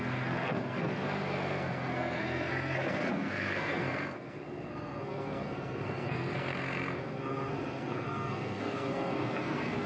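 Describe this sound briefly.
A heavy machine's diesel engine runs steadily while the body of a 2008 Scania OmniLink city bus is crushed and torn apart for scrap.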